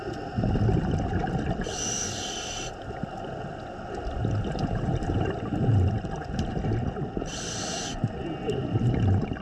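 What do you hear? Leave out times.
Scuba breathing heard underwater through a camera housing.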